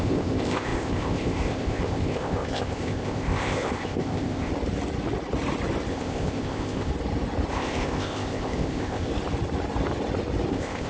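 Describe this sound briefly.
Ohlson 8:8 sailing yacht under engine, its motor running at a steady pitch, with water washing along the hull in irregular slaps and wind buffeting the microphone.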